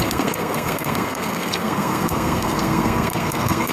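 E-bike rolling over paved road: a steady rumble of tyres and wind, with frequent sharp rattling clicks from the bike jolting over the pavement, and a faint steady high whine throughout.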